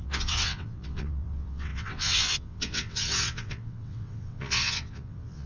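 Hand ratchet with a 13 mm socket clicking in about four short spells, with a few single clicks between, as the skid plate's front bolts are loosened.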